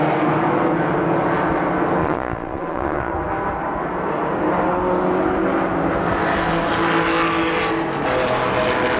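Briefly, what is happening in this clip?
Race car engines running at speed on a road course, several engine notes overlapping and shifting slightly in pitch as the cars pass.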